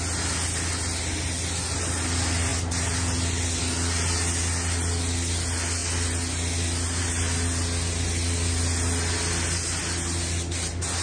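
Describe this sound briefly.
Compressed-air gravity-feed spray gun hissing steadily as it sprays automotive lacquer primer, with a steady low hum underneath.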